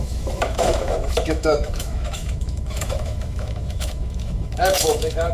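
Plastic packaging and a headset being handled: scattered clicks, taps and rattles, with a louder clatter near the end.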